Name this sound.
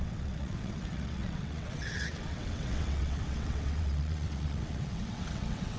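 jeep engine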